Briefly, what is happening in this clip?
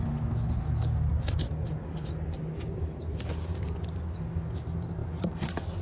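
Mason's trowel scooping cement mortar from a wheelbarrow and spreading it along a footing: soft scraping with a few sharp clicks of the trowel, over a low rumble.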